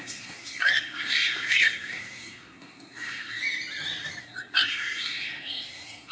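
Cockatiels calling: clusters of short, sharp chirps and squawks that sweep up and down in pitch, repeating every second or so.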